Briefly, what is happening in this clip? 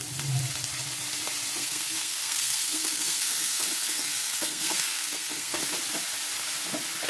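Shallots and garlic sizzling in hot oil in a nonstick frying pan, with frequent clicks and scrapes of a wooden spatula stirring against the pan.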